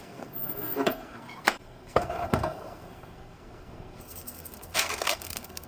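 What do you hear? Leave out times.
Bakery kitchen work sounds: scattered knocks and clicks of a metal baking tray and a stainless oven over a steady machine hum.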